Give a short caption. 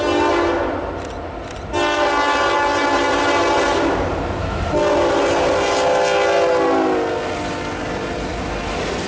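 Union Pacific diesel freight locomotives' multi-chime air horn sounding several long blasts as the train approaches.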